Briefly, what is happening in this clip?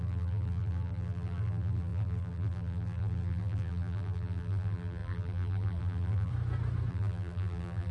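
Steady low engine drone from a small heritage railway locomotive hauling a slowly moving carriage, running at an even, unchanging pace.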